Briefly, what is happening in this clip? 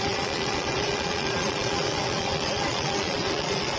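CNC router spindle carving a relief into a board: a steady whine with cutting noise over it, running on without change.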